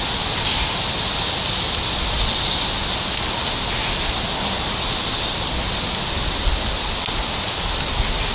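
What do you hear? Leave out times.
Red squirrel bounding off a water tray across dry leaf litter.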